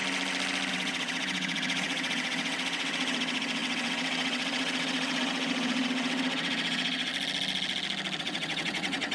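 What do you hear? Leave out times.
Wood lathe running while a McNaughton Center Saver coring blade cuts steadily into a spinning bowl blank: a continuous shearing, scraping noise of the blade in the wood over the low, steady hum of the lathe.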